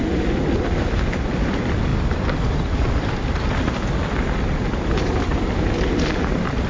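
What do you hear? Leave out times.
Wind buffeting the microphone over mountain-bike tyres rolling on a dirt singletrack, a steady rushing rumble with an occasional knock from the bike.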